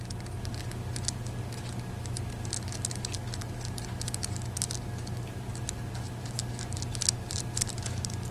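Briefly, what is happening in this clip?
Small, sharp metal clicks and scraping as a red-handled tool is worked into a Medeco Biaxial lock cylinder to take it apart.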